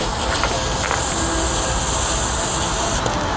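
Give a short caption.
Small ground fountain firework (WECO Kobold fountain) burning.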